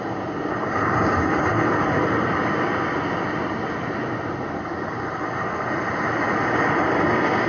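Small waves washing onto a shore: a steady rush of surf that swells about half a second in and again near the end.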